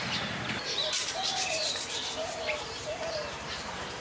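Short high chirps of a bronzed drongo fledgling begging, with a sharp click about a second in and four short low notes from another bird behind them.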